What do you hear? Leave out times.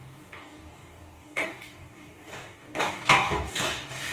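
A flat mop being worked in its plastic squeeze bucket: several knocks and clicks of the handle against the plastic.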